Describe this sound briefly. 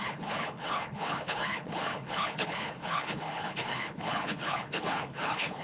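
HP OfficeJet Pro 9012 inkjet printer printing its print-head alignment page: the print head shuttles back and forth in rapid, rhythmic ticking passes that come in spells with short pauses as the sheet advances.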